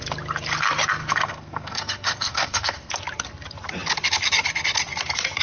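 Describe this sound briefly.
Metal putty knife scraping grime and rust off metal binocular parts in soapy water, in quick irregular strokes, alternating with scrubbing by a scouring pad.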